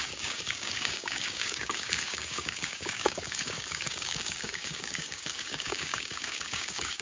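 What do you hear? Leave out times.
A steady stream of water poured from above, running down the bark of a tree trunk and splattering onto loose dirt at its base.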